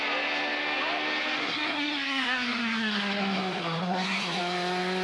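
Suzuki Swift GTI rally car's four-cylinder engine under load as the car approaches. Its revs sag steadily as it comes off the throttle. About three and a half seconds in, as the car passes close by, the revs jump up sharply and the engine pulls hard again.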